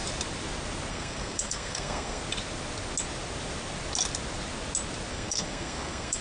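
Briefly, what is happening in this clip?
Computer mouse clicking: about a dozen sharp single clicks and a few quick double-clicks, spread irregularly.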